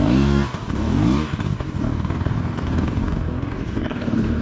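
KTM EXC enduro dirt bike engine revved twice in quick rising-and-falling blips, then lugging at low revs in an uneven rumble as it climbs a steep rocky trail.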